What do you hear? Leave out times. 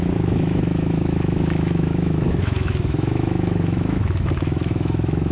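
Dirt bike engine running steadily while being ridden, heard close up from the bike itself.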